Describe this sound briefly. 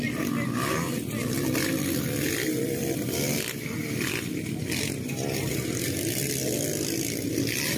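Several motocross bikes racing, their engines revving up and down as they accelerate and shift.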